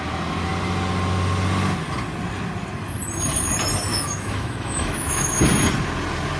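Iveco side-loading recycling truck's diesel engine running as it drives up the street, a steady low note that eases off about one and a half seconds in. A brief sharp sound cuts across it near the end.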